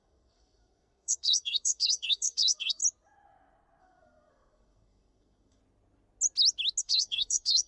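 Cinereous tit (gelatik batu) singing: two loud phrases a few seconds apart, each a quick run of paired whistled notes sliding down in pitch, in the tit's repeated 'tee-cher' style.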